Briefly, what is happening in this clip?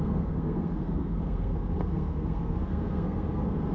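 Steady wind rush on the microphone of a bike-mounted action camera, with the road bike travelling at about 45 km/h.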